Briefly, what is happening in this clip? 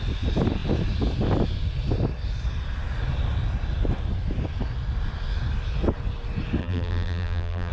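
RC buggy's brushless electric motor whining up in pitch as the car launches and speeds away, the whine fading with distance. Heavy wind rumble on the microphone runs under it throughout.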